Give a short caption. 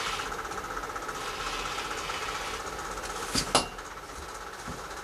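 An electric fan runs with a steady rhythmic rattle that sounds like a 1920 film projector. Three hissing strokes of a rotary cutter slicing through quilting fabric.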